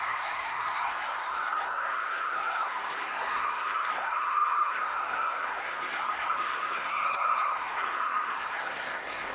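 Audience applauding and cheering, with many shrill, drawn-out shouts and screams riding over the clapping.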